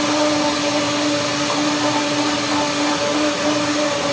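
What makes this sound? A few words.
blender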